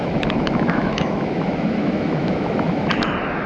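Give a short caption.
Steady rush of a small, fast stream running over riffles and a low cascade. Many light, sharp ticks are scattered through it, with a few brief hissy streaks.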